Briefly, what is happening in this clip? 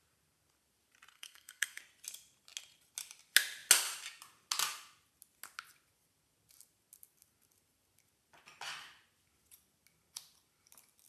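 Small plastic toys being handled and opened: irregular clicks and snaps of plastic lids and casings.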